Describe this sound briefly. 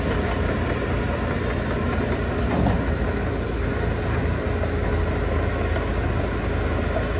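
Crawler bulldozer's diesel engine working with a steady low rumble and a few sharp metal clanks.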